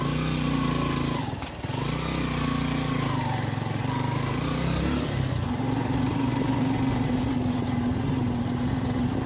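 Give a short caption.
Motorcycle engine running under way on a dirt road.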